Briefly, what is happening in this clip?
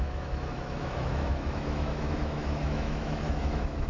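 Quad bike engine running steadily while riding, with heavy wind rumble on the microphone.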